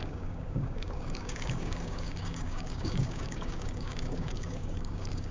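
Water splashing and trickling against a small boat's hull over the low, steady hum of an outboard motor running at trolling speed.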